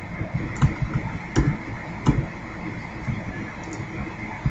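Computer mouse clicking several times over a steady low hum and hiss. Three sharper clicks come about two-thirds of a second apart in the first half, and fainter ones follow later.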